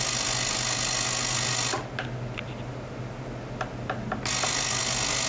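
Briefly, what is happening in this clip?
Small ultrasonic bath driven into oscillation in water: a loud, even hiss laced with many steady high tones, the sound of ultrasonic cavitation.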